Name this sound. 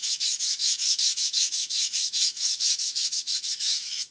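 polishing cloth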